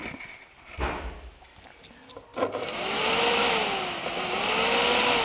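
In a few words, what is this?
fan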